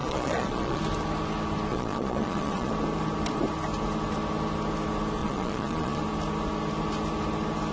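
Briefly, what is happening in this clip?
A steady electrical-sounding hum with several fixed tones.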